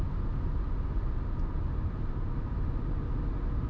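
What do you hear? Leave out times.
Mercedes 190D's 2.5-litre five-cylinder OM602 turbodiesel running at a steady cruise, heard from inside the cabin. Its deep, even rumble is joined by a faint steady higher tone.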